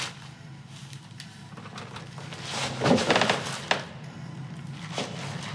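A close, rasping scrape about halfway through, lasting roughly a second and ending in a small click, over faint room tone.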